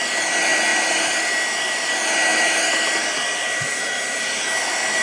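Handheld heat gun blowing steadily with a thin high whine, drying fresh paint on a ceramic crock.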